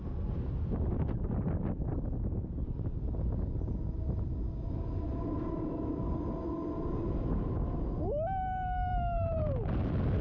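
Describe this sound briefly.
Wind rushing over the microphone on a swinging booster thrill ride in motion, under a steady hum.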